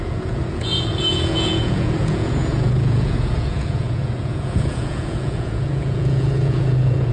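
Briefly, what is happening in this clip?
A steady low rumble runs throughout, with a few light clicks of plastic and metal parts of a copier fuser unit being handled and fitted.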